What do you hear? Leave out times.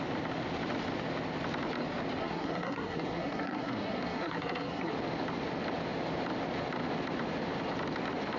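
Running noise of a KiHa 31 diesel railcar heard from inside the passenger cabin: a steady hum of engine and wheels on rail, with scattered light clicks.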